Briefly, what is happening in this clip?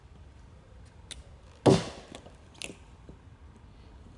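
Hatchet splitting a short stick of wood: a few light wooden taps.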